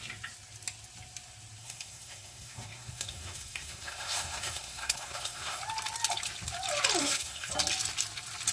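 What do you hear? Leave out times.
Mullet fish cakes frying in oil in a pan.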